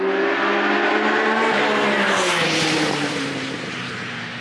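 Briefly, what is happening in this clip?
Racing car engines at high revs passing a bend one after another.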